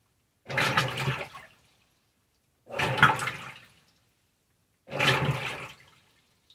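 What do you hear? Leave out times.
Maytag Centennial top-load washer on its delicate wash cycle, agitating in gentle strokes.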